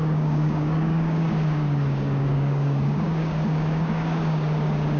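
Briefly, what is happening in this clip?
A motor vehicle's engine running under way with a steady rushing noise.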